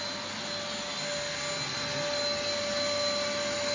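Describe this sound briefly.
Caramba Auto 5.0 corded wet/dry canister vacuum cleaner running at full power.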